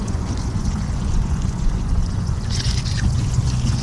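Water from a garden hose trickling through a bunch of quick-fill water balloons as they fill, with two short knocks near the middle.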